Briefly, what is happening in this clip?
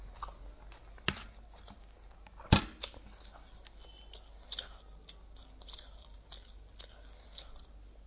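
Close-up mouth sounds of a person eating chowmein noodles and chilli chicken: chewing and biting, with irregular sharp clicks and smacks scattered throughout.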